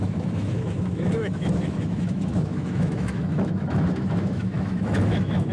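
Miniature ride-on train in motion: a steady low rumble from its running, with a constant hiss over it.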